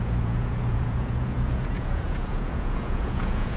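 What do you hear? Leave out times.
Steady street traffic noise with a low engine hum that swells and fades.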